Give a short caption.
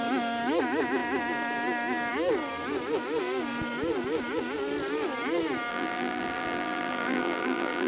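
Shindaiwa two-stroke string trimmer running at high revs, its pitch wavering as the line cuts through long grass with a high hiss.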